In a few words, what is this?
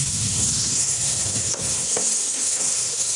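frying onions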